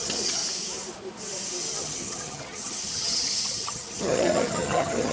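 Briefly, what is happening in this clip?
A steady high-pitched hiss in three stretches, broken by two short gaps, over faint voices.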